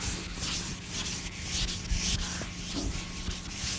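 Chalk rubbing on a blackboard in a run of short strokes, about three a second, as a diagram is drawn. A faint steady low hum lies underneath.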